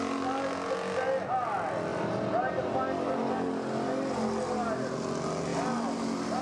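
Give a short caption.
A pack of thunder car race cars running hard on an asphalt oval, their engines overlapping and rising and falling in pitch as the cars rev and pass one after another.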